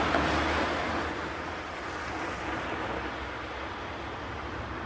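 A hatchback car driving past close by, loudest in the first second, then running on more steadily as it pulls away up the street.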